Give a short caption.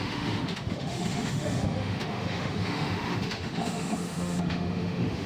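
Automatic button feeder's vibratory bowl buzzing steadily, its hum running under the clatter of the Juki button-sewing machine.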